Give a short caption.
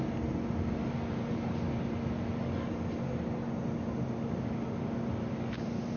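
MTR M-Train electric multiple unit running through a tunnel, heard from inside the car: a steady rumble of wheels and running gear with a steady low hum.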